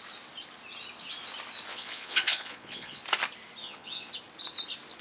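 Small birds chirping over a faint steady hiss of wet weather, with two sharp knocks about two and three seconds in.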